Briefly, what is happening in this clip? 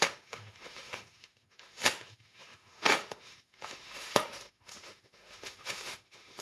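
Black plastic parcel wrapping and clear packing tape being slit with a cutter and pulled open: irregular crinkling and tearing, broken by many short, sharp clicks.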